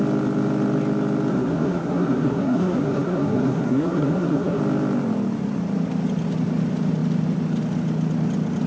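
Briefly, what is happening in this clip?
Aliferrari Tucano ultralight's piston engine and propeller, heard from inside the cockpit, running at a steady note on final approach.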